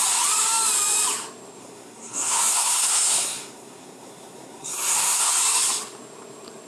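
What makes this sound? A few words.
gear motor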